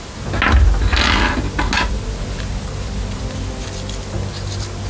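Small plastic clicks and rubbing from handling a 1/6-scale action figure's accessories while toy pistols are fitted into its holsters: a sharp click, a brief scrape, then another click about two seconds in.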